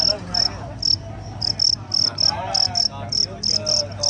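Fighting crickets chirping: short, bright chirps coming about four times a second in uneven bursts.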